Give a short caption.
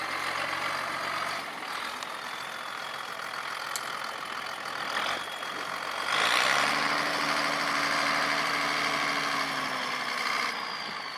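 Ursus 1604 tractor's six-cylinder diesel engine running as it pulls a stubble cultivator, with a strong steady drone.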